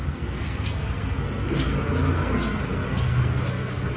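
Hair-cutting scissors snipping through hair in an irregular run of about eight short, crisp snips, over a low steady hum.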